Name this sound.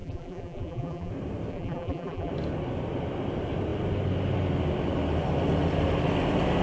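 car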